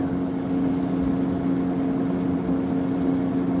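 A steady machine hum at a few fixed low pitches, with a faint hiss behind it.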